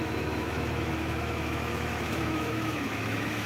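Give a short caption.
JCB 3DX backhoe loader's diesel engine running steadily as the machine works through mud.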